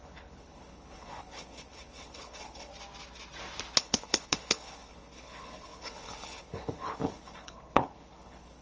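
A jar of dried parsley shaken over a dish: a quick run of about six sharp clicks about three and a half seconds in. A few softer knocks follow, then one loud knock near the end.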